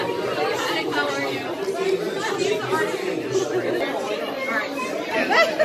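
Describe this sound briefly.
Indistinct chatter of several people talking at once in a large room, with no single voice standing out.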